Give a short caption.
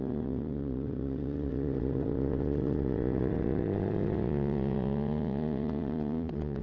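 KTM 990 Super Duke R's 999 cc V-twin through dual Yoshimura carbon exhausts, on the move.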